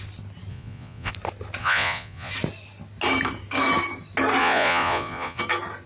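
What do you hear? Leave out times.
Metal ladle stirring water in an aluminium pot, scraping and clinking against the sides and bottom in irregular strokes, with the water swishing.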